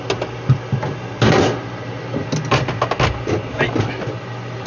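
Knocks, clicks and clatter as the rear cover panel of a refrigerator's freezer compartment, which hides the frosted evaporator, is worked loose and pulled out by hand. The loudest knock comes about a second in. A steady low hum runs underneath.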